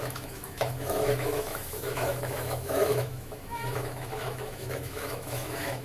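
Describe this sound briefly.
Steel spoon stirring a thin gravy in an earthenware clay pot, scraping and knocking irregularly against the pot's sides and bottom.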